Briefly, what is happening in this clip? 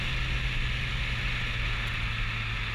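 Car engine heard from inside the cabin at full throttle in a roll race.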